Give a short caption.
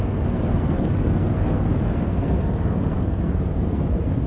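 Victory Hammer's V-twin engine running steadily at cruising speed, with wind and road noise, picked up by a recorder in the rider's pocket.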